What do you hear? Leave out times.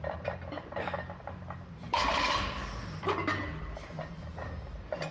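A loaded barbell with bumper plates is set down on the floor at the bottom of a deadlift rep.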